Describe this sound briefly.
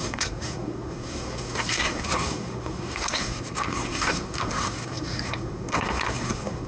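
Old vintage paper sheets handled by hand.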